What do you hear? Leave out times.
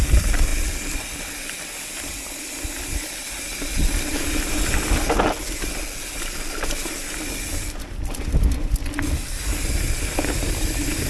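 Riding noise of a hardtail mountain bike going downhill on dirt singletrack: tyres rolling over packed dirt and loose stones, wind on the microphone and the bike rattling over bumps.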